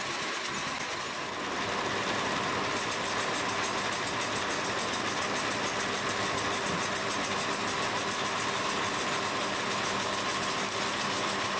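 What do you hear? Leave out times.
Plastic rope-making machinery running steadily as it draws a plastic strip over its rollers: a continuous mechanical hum with a steady whine and a fast rattle.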